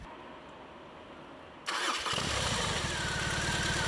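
BMW R 18's 1,802 cc boxer twin being started: a sharp click about two seconds in, a brief crank, then the engine catches loudly and settles into a steady idle with evenly spaced firing pulses.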